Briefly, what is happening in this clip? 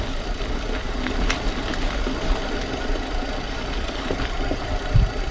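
A small motor or engine running steadily, with a few brief knocks.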